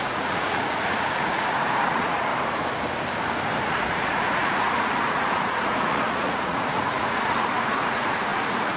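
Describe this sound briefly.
Steady city street ambience: traffic noise on a busy street.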